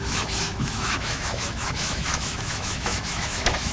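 Whiteboard eraser being rubbed back and forth across a whiteboard in repeated quick strokes, wiping off marker writing; fairly faint.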